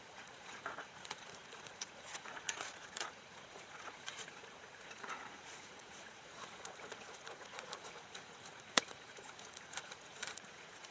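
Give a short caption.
Low, steady rush of a creek, with scattered small clicks and rustles of people eating off plates and foil.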